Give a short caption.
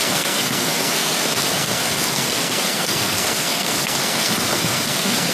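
Steady rain falling on the forest foliage, an even hiss with a few sharper ticks of drops here and there.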